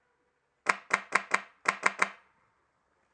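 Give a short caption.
Airsoft rifle firing short strings of three to five quick shots, each a sharp crack.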